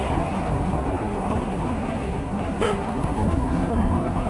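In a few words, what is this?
train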